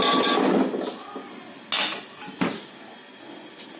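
A ceramic plate scraping over the rim of a metal pressure-cooker pot as chopped green coriander is tipped into cooked dal, followed by two sharp knocks about two and two and a half seconds in.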